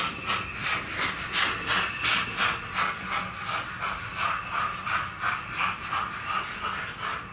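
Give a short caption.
N-scale model train running on the layout.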